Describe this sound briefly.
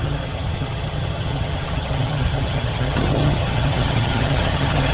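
Ducati Monster 1100's air-cooled L-twin engine running loud.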